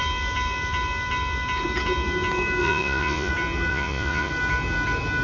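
Railroad grade-crossing warning bell ringing steadily in repeated strikes while the crossing signals are active, over a constant low rumble.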